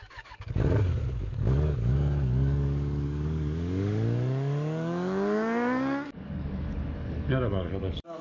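Motorcycle engine blipped twice, held briefly, then accelerating with a steadily rising pitch that cuts off abruptly about five and a half seconds in.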